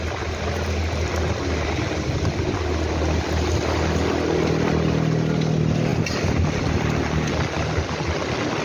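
Steady rushing of heavy rain and running water, with a low engine hum underneath that swells around the middle.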